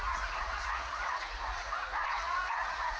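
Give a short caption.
Gulls calling.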